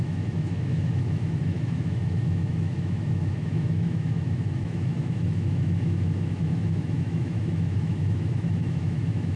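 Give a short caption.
Combine harvester running steadily: a constant low engine drone with a faint, steady high whine over it.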